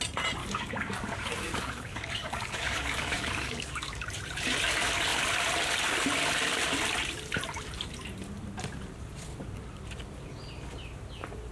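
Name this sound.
water splashing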